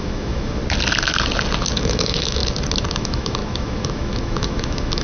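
Thick blended pear-and-onion purée pouring onto sliced raw beef in a glass bowl, a wet splattering for about two seconds, then a few scattered drips and clicks.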